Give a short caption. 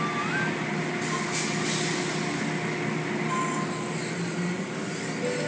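Automatic tunnel car wash running, heard from inside a car: a steady mechanical hum with the wash of spraying water and brushes.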